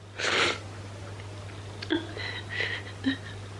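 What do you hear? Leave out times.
A woman crying quietly between words.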